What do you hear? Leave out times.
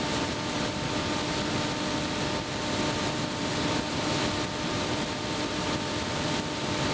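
Skywalker RC plane's motor and propeller running at a steady pitch, heard from the onboard camera with heavy wind rush from the airflow.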